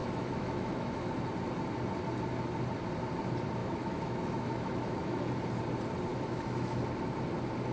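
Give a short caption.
Steady drone of idling fire-engine diesel engines, a low hum with a thin high tone running through it.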